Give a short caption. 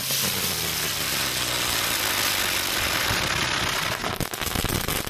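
Allevi Art Fireworks giant ground flower (fiorellino gigante) spinning on the ground with a loud, steady hiss of sparks.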